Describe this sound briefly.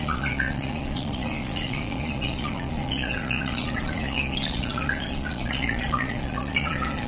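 Aquarium air bubbler: a stream of air bubbles gurgling and popping at the water surface in quick irregular little blips, over a steady low hum.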